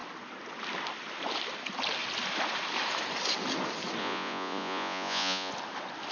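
Baltic Sea surf washing steadily onto the beach, with wind on the microphone.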